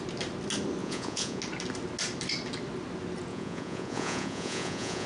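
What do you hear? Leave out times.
Snow crab leg shells cracking and snapping as they are cut with kitchen shears and broken open by hand.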